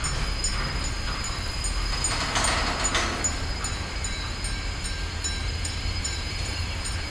Niehler Hafen, Köln - container terminal ambience
evening hours at the container terminal Köln Niehl harbour, Westkai, container crane at work, loading and unloading of trucks
(Sony PCM D50, DPA4060)
Cologne, Germany